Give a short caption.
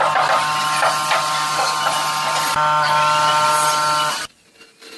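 A wooden mallet tapping pine tenons into their mortises, in quick runs of many light knocks.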